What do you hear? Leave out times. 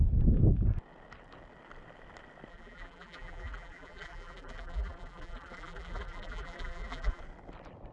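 Wind buffeting the microphone in heavy gusts on an exposed, foggy mountainside.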